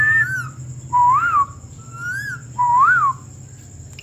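A run of clear whistled notes: a level high note, then three notes that each rise and fall, about a second apart. They stop partway through.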